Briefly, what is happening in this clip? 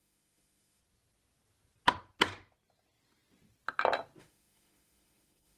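A mallet striking a steel background punch into the wood of a carving's recessed ground. The sharp taps come in two pairs.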